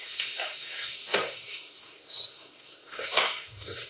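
Metal spatula scraping and clinking against a stainless steel frying pan as prawns and spices are stirred, several sharp clinks, over a light sizzle of hot oil.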